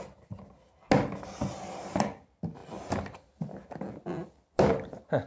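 Hard plastic hood and base of a covered cat litter box being unclipped, opened and shifted on a wooden table: a series of knocks, thuds and scraping rubs.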